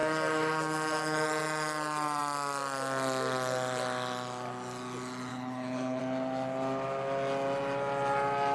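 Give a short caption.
Radio-controlled model warbird's single engine and propeller droning in flight.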